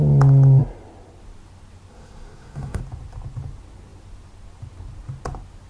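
A few sparse computer keyboard key presses, single clicks spread seconds apart, as text is deleted in a code editor. A man's short hum, under a second long, comes at the start and is the loudest sound.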